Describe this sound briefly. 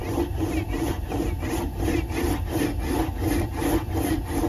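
Stakesy's bench-top English wheel rolling a 1.2 mm aluminium sheet back and forth under pressure between its wheel and anvil, in an even, quick rhythm of repeated strokes as the panel is shaped.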